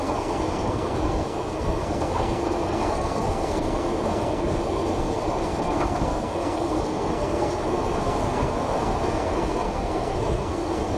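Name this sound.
train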